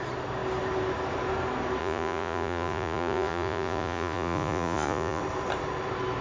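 A steady machine hum with a faint constant tone, like a running fan, and a few light clicks about four and a half and five and a half seconds in, then a sharper click near the end.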